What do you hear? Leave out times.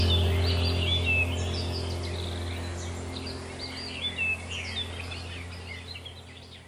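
Background ambience track of many small birds chirping over a low steady drone, the whole bed fading out gradually to near silence.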